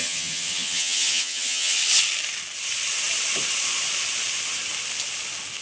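A cooked sirloin steak and hot fat sizzling in a cast iron skillet, with a few light clicks of metal tongs as the steak is lifted out. The sizzle dies away toward the end.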